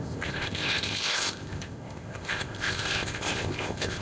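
Rough triggerfish skin being torn back off the fillet by hand, gripped in a paper towel: several tearing, crinkling rasps, the loudest about a second in.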